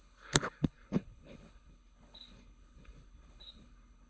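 DSLR camera being handled and fired: three sharp clicks within the first second or so, then two short high beeps about a second apart.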